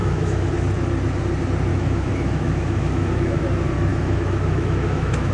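A large engine running steadily, a low even hum, with two faint clicks near the end.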